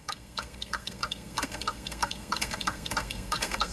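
Keys being typed: a quick, fairly even run of sharp clicks, about five a second, growing louder.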